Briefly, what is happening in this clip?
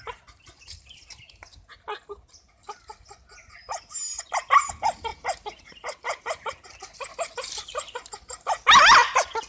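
A dog and a goat calling as they play.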